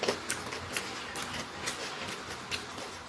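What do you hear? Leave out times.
Close-up eating sounds of rice eaten by hand: chewing, with irregular wet smacks and clicks of the mouth.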